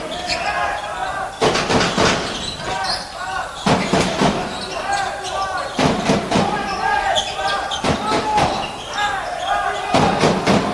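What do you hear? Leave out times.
A handball bouncing and thudding on the wooden court floor of a sports hall, in irregular knocks, amid players' shouts and calls.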